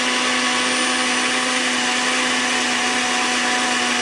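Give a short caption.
Countertop blender motor running, puréeing spinach, evaporated milk and queso fresco into a green sauce.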